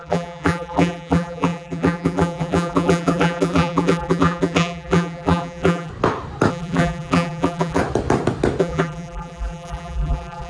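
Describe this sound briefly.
Percussive massage.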